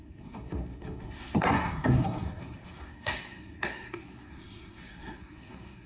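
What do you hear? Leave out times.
Sharp wood chisel paring away timber by hand.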